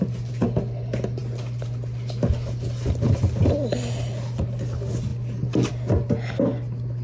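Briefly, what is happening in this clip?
Fingers tapping and handling a metal Pokémon TCG collector chest tin: a scatter of light clicks and taps.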